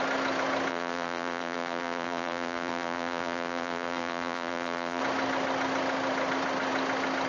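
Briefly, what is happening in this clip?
Railway level crossing bells ringing continuously in very rapid strokes, several bells sounding together.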